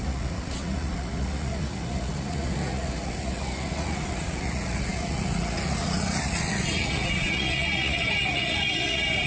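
Road traffic running along a city road, a steady rumble of cars and motorbikes, with a vehicle passing close about six seconds in. From about three seconds a repeating falling tone, a few times a second, grows louder behind it.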